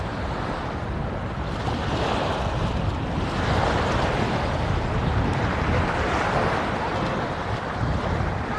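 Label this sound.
sea waves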